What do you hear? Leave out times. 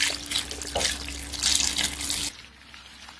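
Water pouring in a stream into a metal basin of oyster mushrooms.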